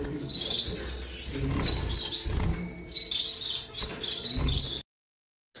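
Small finches chirping in short repeated bursts, with a few low bumps underneath. The sound cuts off abruptly about five seconds in.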